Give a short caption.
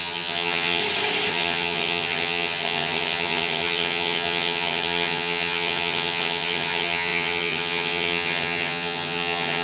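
Animal-feed grinding machine running steadily with a constant motor hum and the hiss of grain passing through it as it is fed into the hopper.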